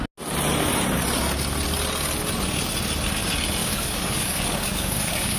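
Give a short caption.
Pressure washer pump running with a steady hum while its water jet hisses against a motorcycle.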